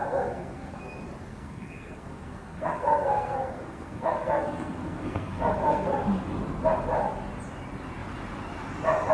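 A dog barking repeatedly, about six barks of roughly half a second each with pauses between them.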